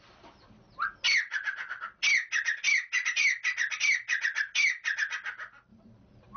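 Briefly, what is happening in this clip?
Grey francolin (teetar) calling: a few short single chirps.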